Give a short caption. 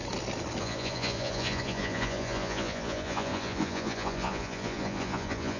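Mamod Mk 3 live steam toy locomotive running on garden track hauling its wagons.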